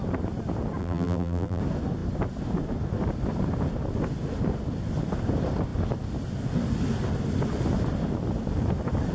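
A boat's bow wave rushing and splashing along the hull while under way, with small irregular splashes and wind buffeting the microphone.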